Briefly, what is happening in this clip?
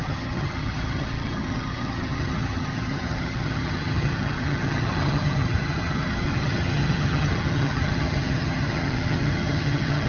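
Motorcycle on the move.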